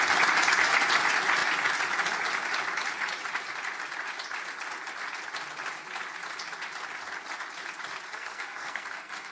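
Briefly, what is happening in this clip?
Audience applauding.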